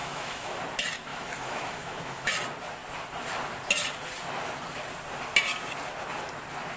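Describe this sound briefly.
Metal spatula scraping and clanking against an aluminium wok while stir-frying shredded bamboo shoots and leaves.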